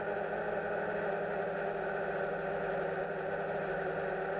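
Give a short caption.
DJI Phantom quadcopter's four brushless motors and propellers whining steadily, heard close up from the camera mounted on the drone.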